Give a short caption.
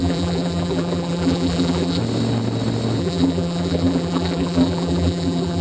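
Hexacopter drone's six electric motors and propellers droning steadily in flight.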